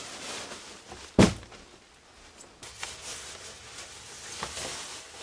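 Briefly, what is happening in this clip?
Gear and clothing being handled: fabric rustling and scattered knocks.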